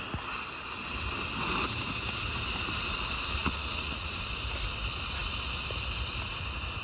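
A small ground firework spraying a jet of sparks across concrete, giving a steady, high-pitched hissing whine.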